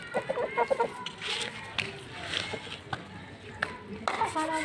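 Hens and roosters clucking in short calls, with a few sharp knocks about two seconds in and near the end.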